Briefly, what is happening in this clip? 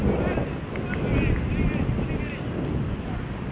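Wind buffeting an outdoor camera microphone.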